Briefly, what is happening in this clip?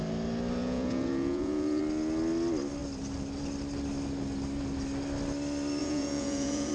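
Aprilia Tuono V4 motorcycle's V4 engine at racing speed.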